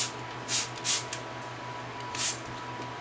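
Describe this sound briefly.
Hand-held trigger spray bottle misting water: about five quick spritzes.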